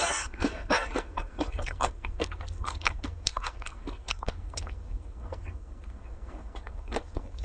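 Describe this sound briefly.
Biting, crunching and chewing of a chocolate-coated ice cream bar with nuts in its crisp shell.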